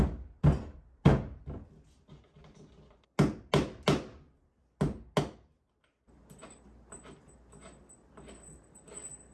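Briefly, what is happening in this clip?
Hand work fitting a wall light fixture and hanging a framed mirror: a run of sharp knocks and thuds, two short hissing rasps, and scattered clicks and rattles of hardware being handled.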